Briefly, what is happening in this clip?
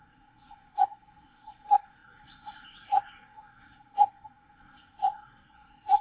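Coppersmith barbet calling.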